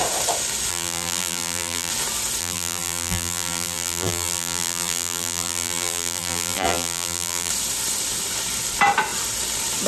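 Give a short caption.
Tuna pieces frying in oil in a stainless steel pot: a steady sizzle.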